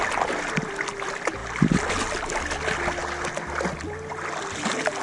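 Sea water lapping and splashing around a camera held at the water's surface: a dense crackle of many small splashes and drips.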